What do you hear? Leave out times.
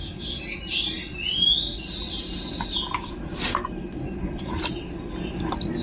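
A songbird singing in three spells of quick chirping phrases, with a few faint sharp clicks in between.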